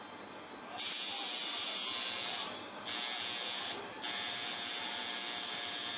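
Electric tattoo machine buzzing as it inks a tattoo into skin. It starts about half a second in and runs in three stretches, with two short pauses as the needle is lifted.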